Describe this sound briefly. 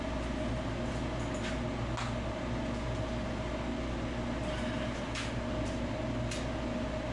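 Steady low hum of a garage room.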